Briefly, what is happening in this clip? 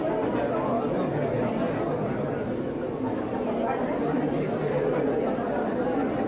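Steady, indistinct chatter of shoppers' voices mixing into a background murmur, with no clear words.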